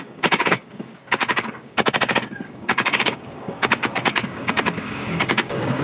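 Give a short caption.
Hand tool working a plywood board.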